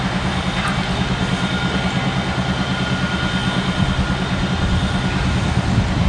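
Oilfield pumpjack's drive motor running steadily, with a rapid, even low-pitched beat.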